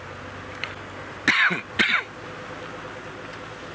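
An open safari vehicle driving on a corrugated dirt road, its engine and road noise steady. About one and a half seconds in, a throat-clearing cough comes twice in quick succession over it.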